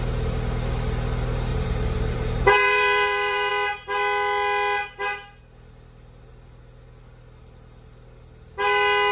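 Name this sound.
car horn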